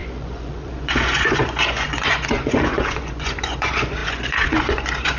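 Wooden spoon stirring broth and chopped vegetables in a ceramic slow-cooker crock, with irregular knocks and scrapes against the crock starting about a second in.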